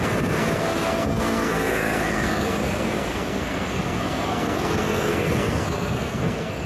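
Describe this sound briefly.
City intersection traffic: scooters and cars running past.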